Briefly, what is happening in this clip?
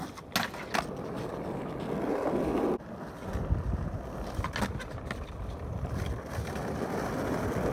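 Skateboard wheels rolling over rough asphalt.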